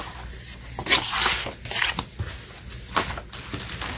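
Paper rustling and sliding as stiff card-stock score pads and tally cards are handled and shuffled together, in a few irregular brushes and flicks.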